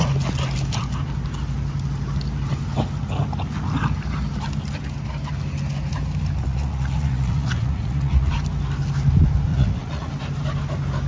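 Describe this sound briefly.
Two dogs playing on grass: scattered scuffles and small dog noises over a steady low hum, with a couple of sharper thumps late on.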